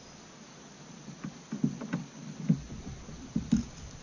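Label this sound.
canoe hull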